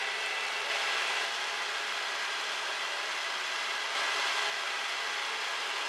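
Kenwood stand mixer running at high speed, its whisk beating eggs in a plastic bowl: a loud, steady motor and whisk whirr. Near the end the motor starts to wind down as it is switched off.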